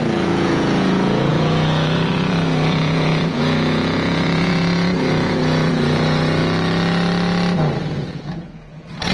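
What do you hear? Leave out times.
Car engine held at high revs through a burnout, the revs wavering up and down over a loud hiss of spinning tires.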